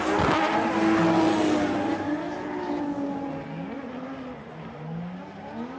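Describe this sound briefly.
A drift car's engine revving up and down through a drift, with its tyres squealing.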